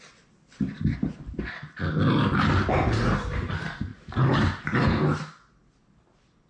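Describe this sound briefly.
Seven-week-old Labrador Retriever puppies play-fighting, growling at each other.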